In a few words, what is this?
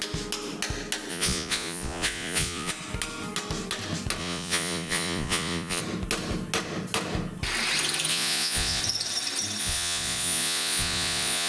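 hammer and chisel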